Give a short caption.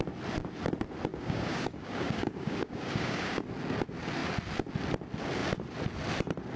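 Fireworks display.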